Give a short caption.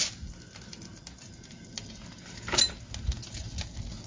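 Burgers faintly sizzling on a hot griddle, with scattered soft crackles and rustles as the buns are pressed and handled.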